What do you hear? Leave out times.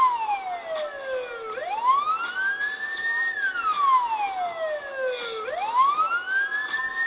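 Police car siren wailing.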